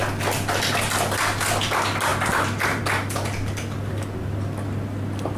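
Light applause from a small audience of clapping hands, thinning out and fading by about three and a half seconds in, the usual applause at the end of a talk.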